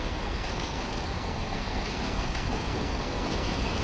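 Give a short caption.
A freight train of hopper cars rolling steadily past, the steel wheels rumbling and clattering over the rails.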